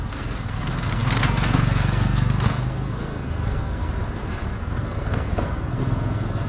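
A motor vehicle's engine hum and tyre noise in the street, growing louder to a peak about one and a half to two and a half seconds in and then easing off as it passes.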